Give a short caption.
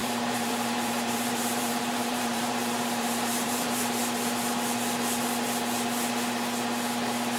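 Power sander running steadily on the oak cabinet parts, sanding them in preparation for finishing, with a steady motor hum under the rasp of the abrasive.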